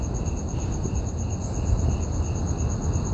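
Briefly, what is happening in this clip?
Crickets chirping in a steady high trill over a low background rumble.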